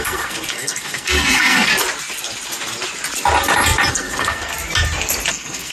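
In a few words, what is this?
butter churn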